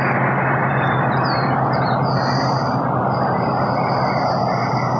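Steady outdoor background rush with a low hum, under a few short bird calls and a thin, high trill that holds through the second half.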